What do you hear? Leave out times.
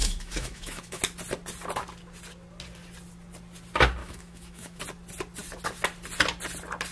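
Tarot cards being shuffled and handled.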